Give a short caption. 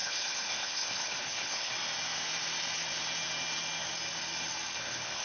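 A DeWalt corded circular saw blipped a few times, each short burst of the motor dying away.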